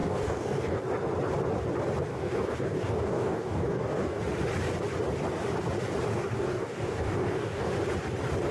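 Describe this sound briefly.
A small boat under way: a steady motor drone with water rushing past the hull and wind buffeting the microphone, unchanging throughout.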